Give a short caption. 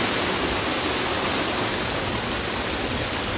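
Steady rush of a forest stream running over rocks.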